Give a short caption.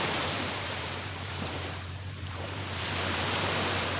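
Small waves breaking and washing up on a sandy beach.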